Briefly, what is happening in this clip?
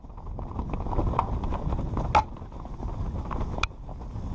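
Mountain bike descending a rocky trail: tyres running over loose stones and the bike rattling, heard from a helmet-mounted camera with a steady rumble of wind and ground noise.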